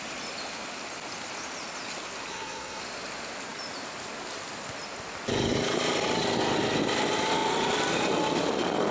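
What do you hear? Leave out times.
A rocky mountain river rushing steadily over stones.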